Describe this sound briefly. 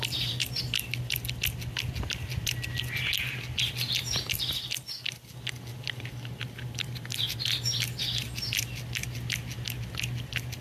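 Cat licking a lickable paste treat from a small saucer.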